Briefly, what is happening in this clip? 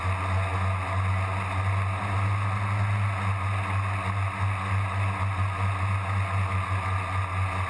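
Quadcopter's electric motors and propellers running with a steady, loud hum, picked up by a camera mounted on the craft itself.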